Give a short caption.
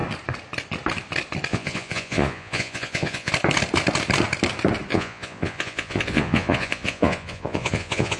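Paintball markers firing.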